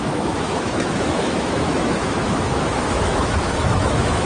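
Fast, high river water rushing steadily past a raft through choppy riffles, with one faint click about a second in.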